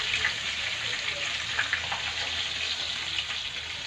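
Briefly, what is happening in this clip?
Sardine pieces sizzling and crackling as they fry in a pan of hot oil.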